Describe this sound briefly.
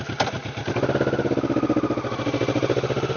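Motorcycle engine running on the move, heard from the rider's seat with wind noise.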